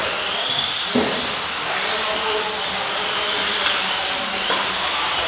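Several electric Tamiya TT-01 radio-controlled touring cars racing: a high-pitched whine of their motors and drivetrains rising and falling in pitch as they accelerate and slow. A sharp knock about a second in, with a couple of lighter ones later.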